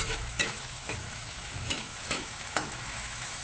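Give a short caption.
Chopped onion, garlic and tomato sizzling in oil in a steel wok, with a steady hiss. A metal spatula stirs them, clicking and scraping against the pan at irregular moments.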